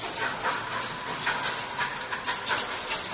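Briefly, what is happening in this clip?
English springer spaniel search dog panting rapidly while it works, a fast, uneven run of short breaths.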